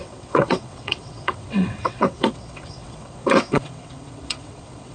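A string of irregular, sharp metallic clicks and clinks, the loudest about three and a half seconds in, as a replacement snowblower carburetor and its throttle linkage are handled and fitted against the engine.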